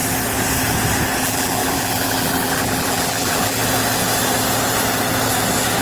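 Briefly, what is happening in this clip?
Tube well machinery running steadily: an even engine or motor hum under a wide rushing hiss.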